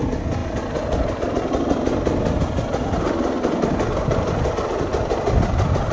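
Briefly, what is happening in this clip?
Enduro dirt bike engine revving unevenly, rising and falling as the rider works it over rough, rutted forest trail, with knocks and rattles from the bike over the bumps.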